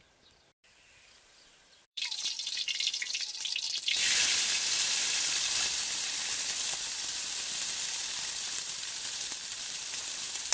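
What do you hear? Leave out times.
Red ants and their eggs sizzling as they fry in a metal wok, with a spatula stirring and scraping against the pan.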